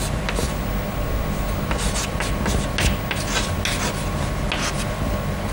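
Chalk writing on a chalkboard: faint scratches and sharp little taps as the chalk strikes and drags across the board, the clearest ones around the middle.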